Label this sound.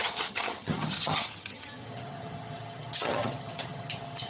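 oven control panel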